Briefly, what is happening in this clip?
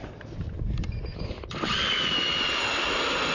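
Battery-powered StrikeMaster ice auger drilling a hole through lake ice.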